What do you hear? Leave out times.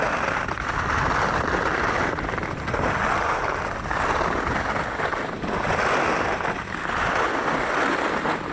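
Skis scraping and hissing over firm groomed snow on a ski run.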